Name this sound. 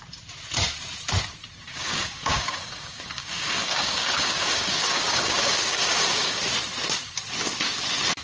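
wood strikes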